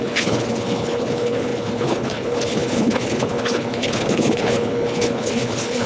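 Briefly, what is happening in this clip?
Fine 1200-grit sandpaper rubbed by hand over the painted steel tailgate, a soft steady scratching over a steady hum, with a few light clicks scattered through.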